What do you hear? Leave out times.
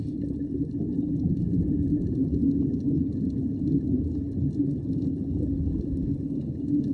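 Underwater ambient noise: a steady, muffled low rumble of moving water.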